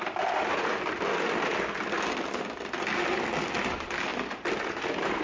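Five pounds of mini gummy bears poured from a plastic bag onto the plastic tops of robot vacuums and a hardwood floor: a steady shower of many small hits that stops near the end.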